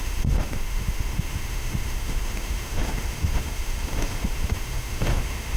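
Irregular low thumps over a steady low rumble from a handheld camera carried on a walk: the walker's footsteps and handling bumps, with the strongest bump about half a second in.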